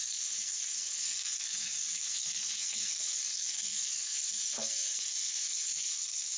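Chopped bacon sizzling and crackling in butter in a frying pan as it browns, with a few soft knocks from the pan.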